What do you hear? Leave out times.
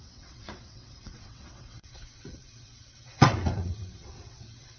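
Scattered faint knocks and handling sounds.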